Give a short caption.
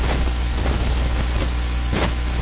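Steady electrical hum with hiss, many even tones stacked together.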